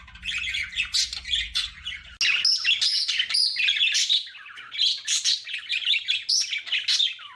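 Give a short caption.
Budgerigars chattering and warbling without a break, a dense run of short chirps and calls.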